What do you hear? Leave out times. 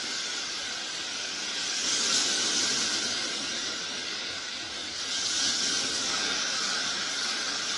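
Surf washing onto a cobble beach.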